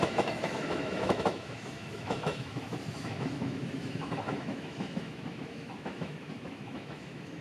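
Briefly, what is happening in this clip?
Level-crossing warning bell dinging rapidly and evenly while an electric train approaches.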